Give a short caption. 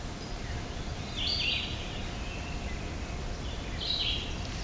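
Woodland songbirds calling and singing: many short, quick chirping phrases, high-pitched, one after another, over a faint steady hum and background hiss.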